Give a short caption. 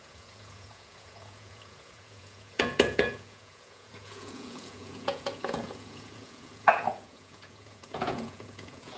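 Tomato stew base sizzling gently in an aluminium pot, with scattered knocks and clatters of the wooden spoon and food against the pot.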